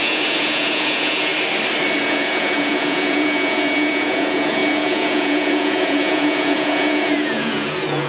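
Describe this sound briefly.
Table saw and the shop vac drawing dust from it running together, a loud steady whine while a plywood panel is cut.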